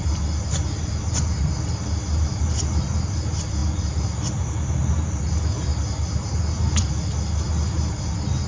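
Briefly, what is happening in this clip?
Insects trilling steadily in the background, a high pulsing chirp that stops briefly now and then, over a low hum.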